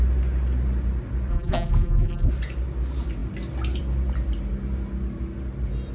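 Water lapping and dripping in a plastic basin as a baby monkey swims through it, with scattered small splashes, one sharper about two seconds in. A steady low rumble runs underneath.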